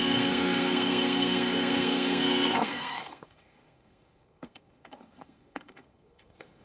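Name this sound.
pressure washer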